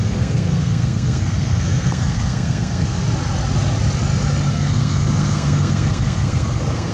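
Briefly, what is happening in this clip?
Steady low rumble of an idling engine.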